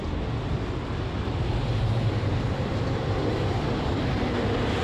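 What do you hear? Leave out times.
Freight train cars rolling past close by: a steady rumble of steel wheels on the rails.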